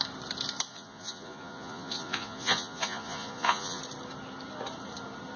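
A new honey container being opened by hand: a string of irregular crackles and sharp clicks, the loudest one near the end.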